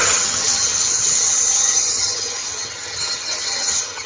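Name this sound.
miter saw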